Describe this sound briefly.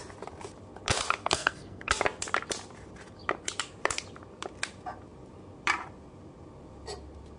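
Aluminium beer cans being squeezed and crushed by hand, the thin walls buckling in clusters of sharp metallic crackles and pops, with short pauses between squeezes.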